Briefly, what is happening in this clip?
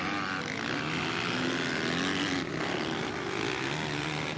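Several off-road motorcycle and quad engines revving hard, their pitch rising and falling as they accelerate along the track.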